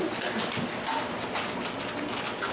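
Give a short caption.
A few light knocks and taps.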